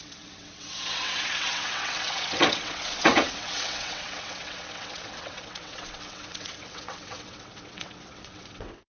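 Eggs frying in a hot pan: a steady sizzle full of small crackles and spits, with two louder pops about two and a half seconds in. The sizzle slowly dies down and then cuts off near the end.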